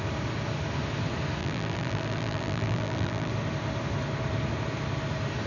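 Steady drone of a truck's engine and tyre noise heard inside the cab while cruising at highway speed, with a faint steady whine underneath.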